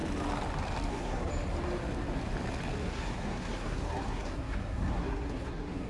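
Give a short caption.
Traffic noise from buses and cars idling and passing.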